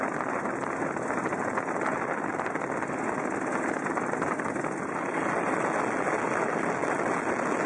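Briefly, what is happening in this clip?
Chang Jiang 750 flat-twin (boxer) motorcycle engine running steadily while the bike cruises along a road, heard from the rider's seat.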